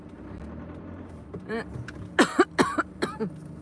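Low, steady engine and road hum inside a car creeping through city traffic. A person coughs three or four times a little past halfway through.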